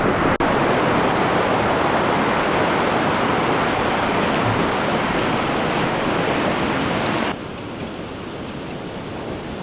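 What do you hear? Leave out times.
Ocean surf washing onto a sandy beach, a steady rush of noise. It jumps in level at several cuts.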